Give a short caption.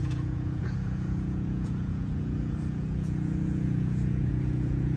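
A steady low mechanical hum, like a motor or engine running, with a few faint ticks above it.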